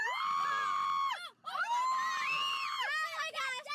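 High-pitched human screaming: two long screams of about a second and a half each, then shorter wavering shrieks near the end, a reaction to baby praying mantises swarming in the car.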